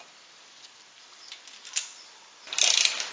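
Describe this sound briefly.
Hand work on a bare car engine.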